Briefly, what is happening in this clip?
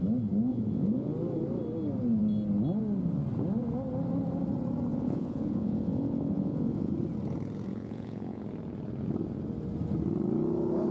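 Many motorcycles riding past in a slow column, their engines revving up and down and overlapping one another.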